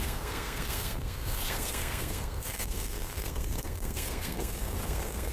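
Rustling and tearing of plants being handled by hand, with scattered crackles and one sharp snap about four seconds in.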